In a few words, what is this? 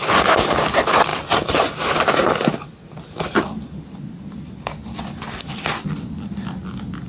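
fabric handling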